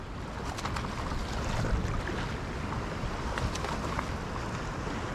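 Steady outdoor wind and water noise, with a few faint ticks scattered through it.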